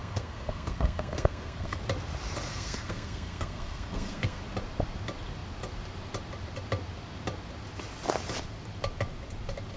Große Ackerhosgasse, Altstadt, Erfurt, Deutschland - Drain Percussion
Prominent are the percussive sounds occurring in a drain pipe, birds & cars make up the background of this soundscape on an early Sunday morning in Erfurt.
Deutschland, Europe